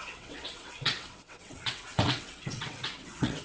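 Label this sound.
water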